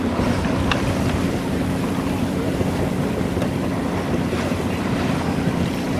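Wind buffeting the microphone over water washing along the hull of a sailing boat under way, with a steady low hum underneath.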